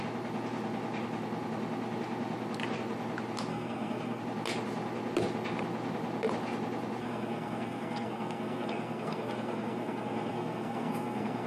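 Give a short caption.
A steady mechanical hum from a household appliance or fan, with a few sharp knocks of plastic baby bottles being handled and set down on a countertop.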